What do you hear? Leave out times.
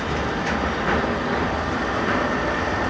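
Freight train of container and tank wagons rolling past: a steady rail rumble that builds, with sharp clacks of wheels over the track.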